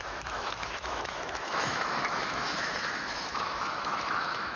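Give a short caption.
Applause from a small audience in a cave chamber.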